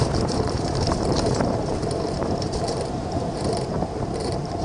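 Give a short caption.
Riding a bicycle along a city street, heard from a camera mounted on the bike: a steady rumble of wind and tyre noise, with light rattles and clicks over the road surface and traffic alongside.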